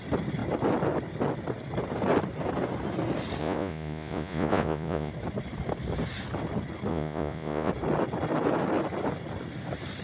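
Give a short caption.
Wind buffeting the microphone over the road noise of a moving vehicle, swelling and fading irregularly.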